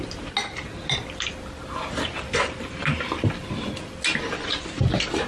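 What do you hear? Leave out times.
Metal spoons clinking and scraping against a glass bowl of whipped cream and fruit, in irregular sharp clicks, mixed with close-up chewing of juicy fruit such as watermelon.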